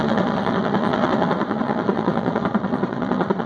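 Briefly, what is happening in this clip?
Helicopter hovering with a utility pole slung on a long line, its rotor blades beating in a rapid, steady chop.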